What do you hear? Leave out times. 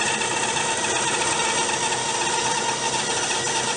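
Ryobi 9-inch band saw running with its stock blade cutting steadily through a 4x4 post.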